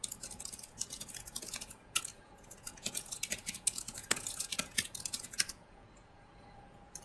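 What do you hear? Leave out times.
Computer keyboard typing: runs of rapid keystrokes in several bursts, with short pauses between them.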